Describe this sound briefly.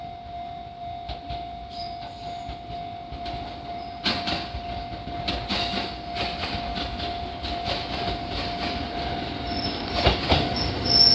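Fujikyu 6000-series electric train, a converted 205-series commuter EMU, approaching and running past, with wheels clacking over rail joints and a high, steady wheel and brake squeal as it slows into the station.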